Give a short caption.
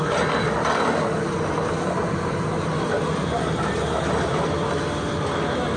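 Water-well drilling rig's engine running steadily under load as the rig drills the borehole.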